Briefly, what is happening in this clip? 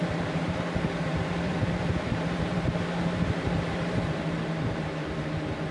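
2008 Galaxy box fan running.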